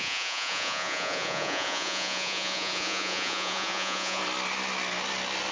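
A machine motor running at a steady pitch, with a steady hum settling in about one and a half seconds in after a noisier start.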